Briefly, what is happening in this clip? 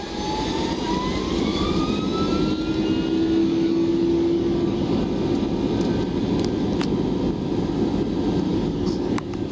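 An airliner's jet engines spooling up for takeoff, heard from inside the cabin.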